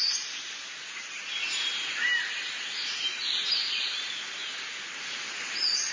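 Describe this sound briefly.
Several wild birds chirping and calling in short notes over a steady background hiss.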